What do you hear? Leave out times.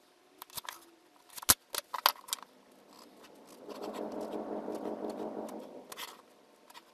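Hand tools and a wooden board being handled on a workbench while marking out.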